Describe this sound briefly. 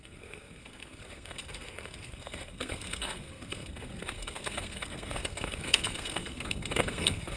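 Downhill mountain bike running fast down a dirt trail: a steady low rumble of tyres and air over the microphone, with many short clicks and rattles from the bike over the rough ground.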